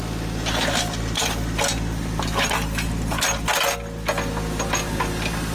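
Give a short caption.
Mini digger's diesel engine running steadily while its hydraulic pulveriser jaws crush a concrete post, with sharp cracks and crunches as the concrete breaks.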